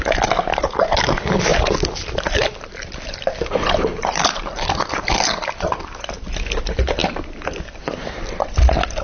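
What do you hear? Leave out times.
A large dog chewing and biting raw food from a bowl, with irregular crunches and chomps.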